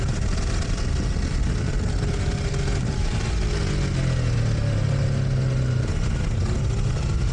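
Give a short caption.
Motorcycle riding at road speed: heavy wind rushing over the microphone, with the engine running steadily underneath.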